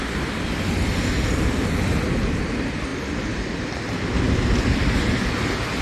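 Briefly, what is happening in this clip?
Alstom Série 8900 electric multiple-unit train running along the track, a steady low noise, with wind on the microphone.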